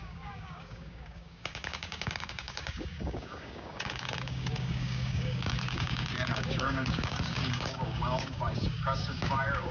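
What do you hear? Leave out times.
Blank gunfire in a WWII battle reenactment: repeated rapid bursts of machine-gun fire and scattered single rifle shots.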